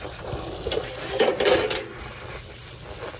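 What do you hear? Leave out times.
Brass brazing torch and its hoses being handled and moved into place.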